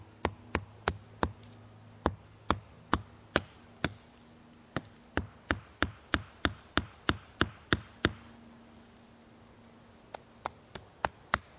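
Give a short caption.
Wooden tent stakes being driven into the ground with blows from the pommel of a SOG Basecamp axe.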